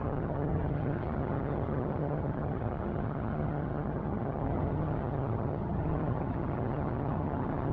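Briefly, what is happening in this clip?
City street ambience: a steady low rumble of road traffic.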